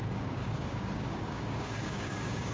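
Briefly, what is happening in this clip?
Bus engines and road traffic running, a steady low rumble with no break.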